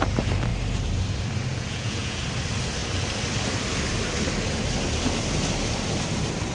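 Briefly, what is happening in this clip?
Car driving through floodwater, heard from inside the cabin: the engine runs under a steady rush of water and road noise.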